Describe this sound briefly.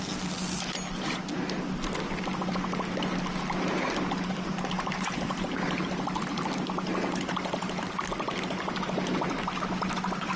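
Fishing-rod cast.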